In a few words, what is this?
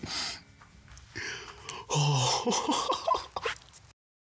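laughter, door knock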